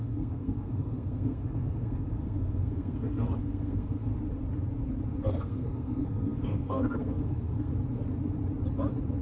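Steady low rumble of a car driving, heard from inside the cabin.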